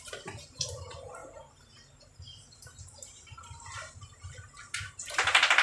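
Scattered light taps and clicks as a small wet dog scampers about and a towel is shaken, with a louder stretch of rapid rustling about five seconds in that lasts about a second.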